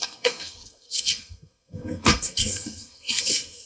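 Thick white cardstock being folded and pressed flat along its scored creases by hand and bone folder: rustling and scraping of the card with a few sharp taps, the loudest a little past halfway.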